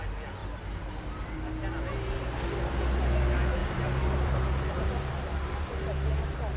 Mingzhi Rd., Taishan Dist. - Follow the visually impaired
On the bus, Walking on the road, Walking through the elementary school, Traffic Sound, Zoom H6